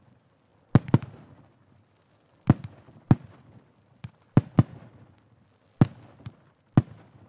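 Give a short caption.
Two Phantom Cloud 48 mm fireworks firing together.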